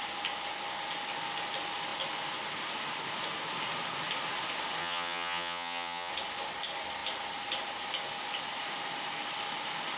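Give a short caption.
A rotating konpeito pan running steadily: a motor hum with a steady whine under a constant hiss, and a fine, continuous clicking rattle of small sugar candy grains tumbling against the tilted metal pan.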